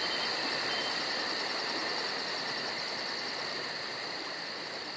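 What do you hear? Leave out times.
Insects trilling in a night chorus: a steady high trill with fast, evenly spaced pulses.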